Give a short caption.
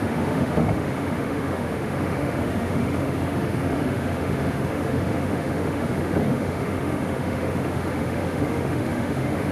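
Steady road and engine noise inside a van's cabin at highway speed.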